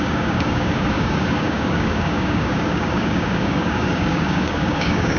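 Steady, even whooshing background noise in a small room, with a few faint clicks near the end as small plastic figure parts are handled and fitted together.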